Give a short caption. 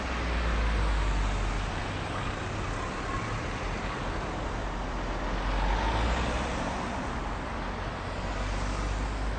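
Road traffic: several vehicles pass one after another, each swelling and fading with a rush of tyre noise, over a steady low rumble of traffic.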